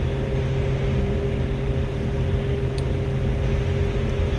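A steady machine hum: a constant low drone with a few steady tones over an even hiss.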